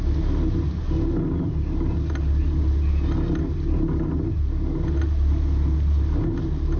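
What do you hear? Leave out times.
Sport-fishing boat's engine running with a steady, loud low rumble while the boat holds a marlin alongside.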